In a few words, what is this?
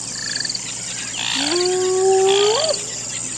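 hyena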